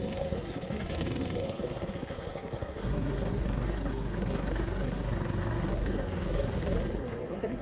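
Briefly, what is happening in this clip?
Small off-road mini bike engine running under way on a dirt trail, its revs stepping up and down several times as the throttle is opened and eased off.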